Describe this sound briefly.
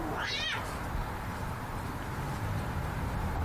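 A cat meowing in protest at a dog pestering it.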